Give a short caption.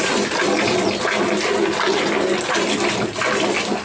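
Milk squirting from a cow's teats into a pail as it is milked by hand.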